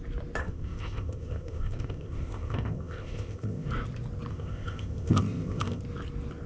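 Wind rumbling on the microphone, with many small scattered clicks and crackles.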